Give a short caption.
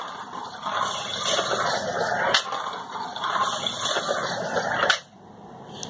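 Toy slot car running on a plastic track, its small electric motor whirring and the car rattling along.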